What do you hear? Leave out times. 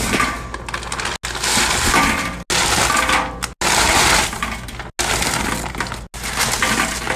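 Pile of sour gummy rings and sour belt strips pouring from a bag into a bin and being tossed by gloved hands: a dense pattering rustle. It comes in several short stretches that each start loud and break off abruptly.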